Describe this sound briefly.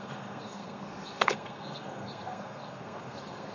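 An Echo CS-330T top-handle chainsaw with its engine off, handled on a bench, with a few light knocks and clicks as it is tipped onto its side and set back down.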